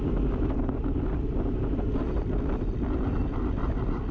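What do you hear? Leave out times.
Wind buffeting the camera's microphone on a road bike ridden at speed: a steady low rumble.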